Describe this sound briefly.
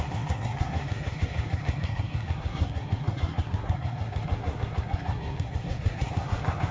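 Single-cylinder diesel engine of a Vietnamese công nông two-wheel-tractor cart running steadily, a rapid even beat of firing strokes with no change in speed.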